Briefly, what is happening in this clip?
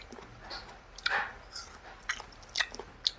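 Close-up eating sounds of a person chewing and biting food, with irregular wet smacks and sharp little clicks.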